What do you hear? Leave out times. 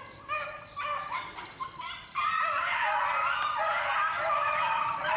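A pack of beagles baying while running a rabbit's track, several dogs' voices overlapping.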